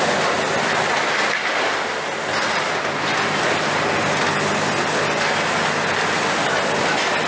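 Long-front demolition excavator (KMC 400 on a Hitachi ZX350LC-6 base) running its diesel engine steadily under hydraulic load while its demolition jaws tear and crumple corrugated sheet-metal cladding, with metal scraping and rattling and a sharp clank about one and a half seconds in.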